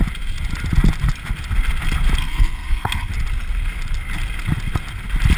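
Mountain bike riding fast down a rough dirt trail: a steady low rumble with irregular knocks and rattles as it goes over bumps, and a sharp click about three seconds in.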